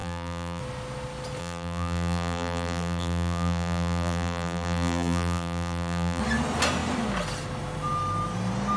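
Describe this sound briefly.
Heavy-equipment engine running.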